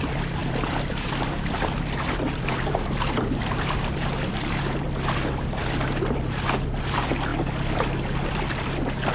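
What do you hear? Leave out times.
Boat motor running steadily with a constant low hum, under wind buffeting the microphone and choppy water splashing against the hull.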